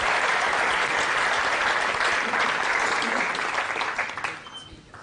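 Audience applauding, a dense patter of many hands clapping that dies away about four seconds in.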